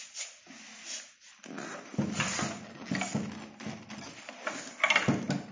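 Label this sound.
cat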